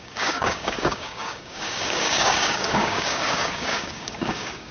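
Rustling and scraping handling noise, with a sharp click about half a second in and a few lighter knocks.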